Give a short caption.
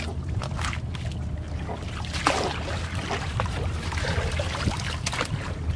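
Shallow muddy water splashing and trickling as a woven bamboo basket is scooped through it and lifted out, the water draining through the weave.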